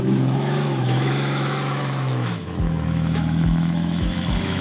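Pickup truck engine revving hard under load as its rear wheels spin and spray soft sand, the truck stuck and struggling for grip; the engine note shifts about two and a half seconds in.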